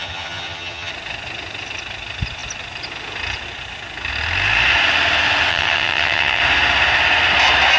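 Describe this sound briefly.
Tractor pulling a manure spreader spreading cattle manure, its engine and spreader mechanism running with a steady mechanical clatter.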